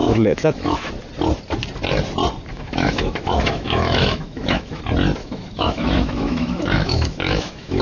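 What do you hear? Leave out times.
Domestic pigs grunting over and over in short, irregular grunts.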